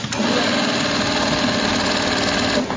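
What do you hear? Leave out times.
Brother 9820-01 computerized eyelet buttonhole machine sewing a buttonhole: two sharp clicks as the cycle starts.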